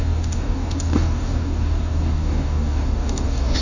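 Computer mouse clicking: a couple of faint clicks about half a second in, then a quick run of clicks near the end, over a low steady hum.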